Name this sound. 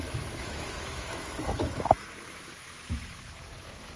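drone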